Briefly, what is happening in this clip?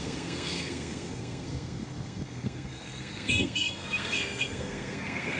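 An LRTA Class 1200 light-rail train runs across an elevated concrete viaduct, a steady rumble mixed with surrounding city traffic noise.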